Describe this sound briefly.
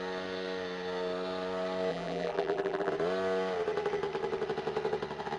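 Small minicross motorcycle engine revving as the bike rides the course. Its pitch drops and climbs again several times with the throttle.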